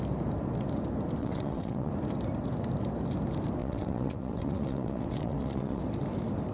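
Steady drone of an airliner cabin in flight, with the crinkling and rustling of a snack packet handled close to the microphone.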